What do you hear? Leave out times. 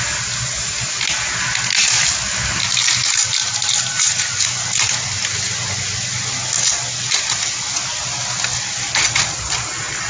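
Machete blade cutting and stripping rattan stalks to get at the edible shoot: irregular sharp cracks, chops and scrapes, with rustling of fronds and dry leaves.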